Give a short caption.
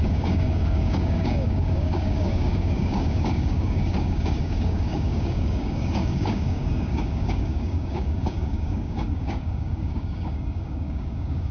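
Diesel-hauled passenger train rolling past, its wheels clicking over the rail joints under a low rumble, fading steadily as the train moves away.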